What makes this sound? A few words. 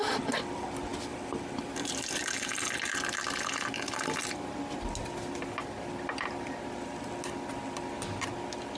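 juice straining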